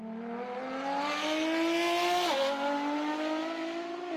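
Car engine accelerating hard through the gears, its pitch climbing steadily and dropping sharply at two upshifts, one about halfway through and one near the end.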